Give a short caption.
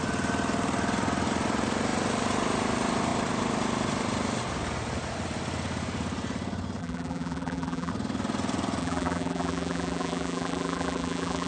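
Off-road vehicle engine running steadily while driving, under continuous road and wind noise.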